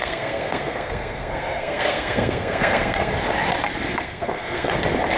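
Hockey skates scraping and carving on the ice, with sharp clacks of sticks and puck scattered through a close battle for the puck.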